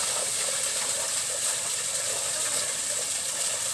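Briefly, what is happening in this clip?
Water from a wishing-well fountain pouring steadily out of a stone bucket and splashing through a metal grate into the basin.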